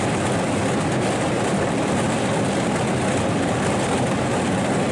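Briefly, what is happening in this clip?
Sugar beet piler running: its conveyors and machinery make a steady, loud mechanical din, the sound of a piler in operation building the beet pile.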